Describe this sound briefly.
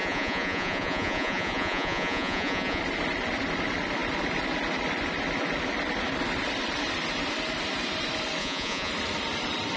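Large band sawmill running as its blade saws lengthwise through a teak log.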